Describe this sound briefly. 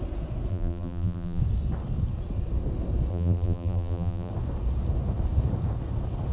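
Wind buffeting the microphone and tyre noise from a Kingsong KS14 electric unicycle rolling over pavement, a steady uneven rumble, with a thin high whine held steady above it.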